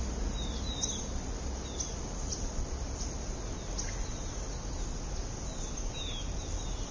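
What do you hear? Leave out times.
Outdoor woodland ambience: insects, likely crickets, droning steadily on one high pitch.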